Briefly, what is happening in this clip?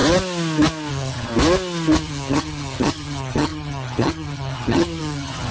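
Dirt bike engine idling.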